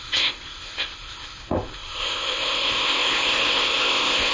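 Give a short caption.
A few knocks and clicks.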